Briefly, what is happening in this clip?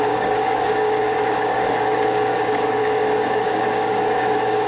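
Benchtop drill press motor running at a steady speed with a constant hum and whine while a number 29 twist drill bores into an aluminium block.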